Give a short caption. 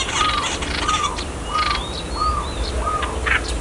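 Zebra dove cooing.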